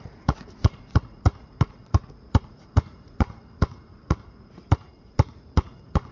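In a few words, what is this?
basketball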